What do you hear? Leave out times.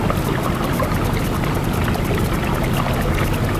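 Bass boat moving slowly through calm water: a steady low motor hum, with water trickling and lapping along the hull.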